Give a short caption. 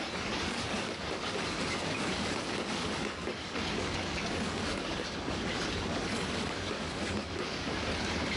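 Freight wagons of a long intermodal train rolling past close by, their wheels clacking over the rail joints in a steady stream.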